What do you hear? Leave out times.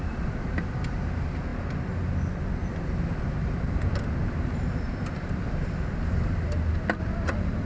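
A few sharp metal clicks and knocks as a brake master cylinder is handled and seated on the brake booster's studs.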